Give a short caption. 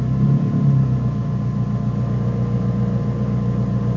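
Turbocharged Nissan Micra engine idling roughly, heard from inside the cabin; the uploader says this rough idle sometimes cuts out when braking.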